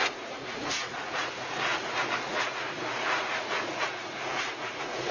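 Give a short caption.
High-velocity dog grooming dryer running steadily, blowing a hiss of air through its hose to blast loose fur out of a dog's coat.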